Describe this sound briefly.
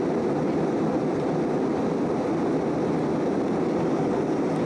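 Steady rushing cabin noise of an Airbus A321 in flight, heard from inside the cabin: the engines and the airflow over the fuselage at an even level.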